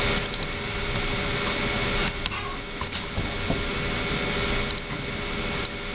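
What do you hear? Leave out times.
Typing on a computer keyboard.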